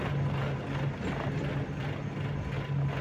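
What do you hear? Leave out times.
RVZ-6M2 tram running along the rails.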